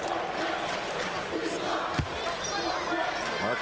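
Arena crowd murmur during a basketball game, with a basketball bouncing once on the hardwood about two seconds in and a few short high sneaker squeaks just after.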